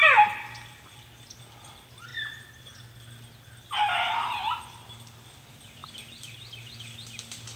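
Beagles baying on a rabbit's trail: separate drawn-out bawls that fall in pitch, the loudest just under half a second in and a longer one about three and a half seconds in, with a fainter one in between.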